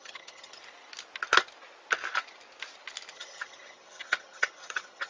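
Small 4 mm beads clicking and ticking against each other as thread is passed through them, in a string of light irregular clicks with one louder click about one and a half seconds in.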